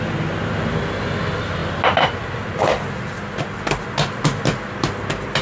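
Two sharp knocks about one and a half and two and a half seconds in, then a quick run of lighter taps, from hands and a wooden rolling pin working a sheet of dough on a granite kitchen worktop.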